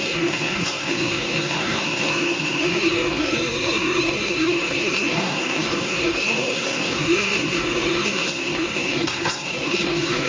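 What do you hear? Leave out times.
Electric grinding machines working a small metal part.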